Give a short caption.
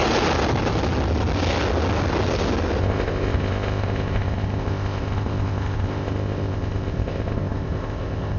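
Boeing 757-200 freighter's Rolls-Royce RB211 turbofans spooling up to takeoff power.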